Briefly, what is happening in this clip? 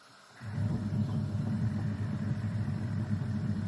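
A run of knocks and clatters as the parts and lid of an electric food processor are fitted.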